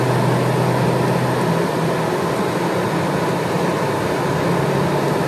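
Steady cabin noise inside a moving car: road and engine hum with a fan-like hiss. The low hum steps up slightly in pitch about one and a half seconds in.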